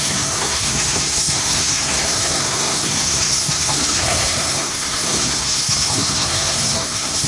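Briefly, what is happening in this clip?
A row of automatic vertical powder stick-pack packaging machines running together: a steady mechanical hum under a constant hiss.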